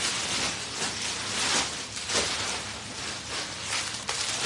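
Rustling as clothes are handled, in several short bursts.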